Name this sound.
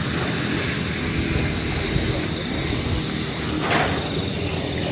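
insects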